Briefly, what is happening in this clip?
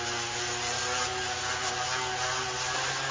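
Electric random orbital sander with 80-grit paper running against dry arbutus wood.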